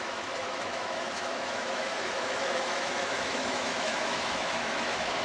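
O-gauge model hopper cars rolling along three-rail track, making a steady noise of wheels running on the rails.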